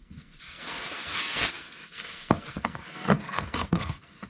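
Light handling sounds: a soft rustle, then a run of small clicks and taps as a plastic tub is set down on cardboard.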